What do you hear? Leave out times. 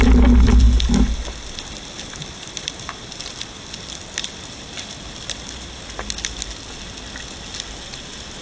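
Underwater sound through a speargun-mounted camera's housing: low rushing of water in several bursts, with knocks, over a faint steady crackle.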